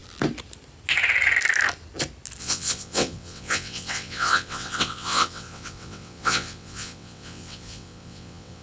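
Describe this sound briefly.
A plastic slime container being opened and pink metallic slime pulled out by hand.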